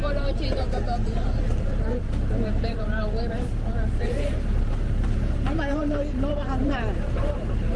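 A garbage truck's engine running steadily close by, with voices talking over it.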